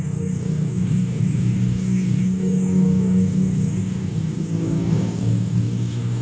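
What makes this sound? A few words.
vehicle engine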